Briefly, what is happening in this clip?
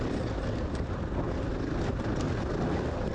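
Dirt bike engine running continuously while being ridden in an enduro race, a loud, steady drone with no pauses.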